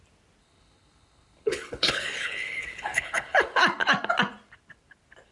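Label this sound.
laughter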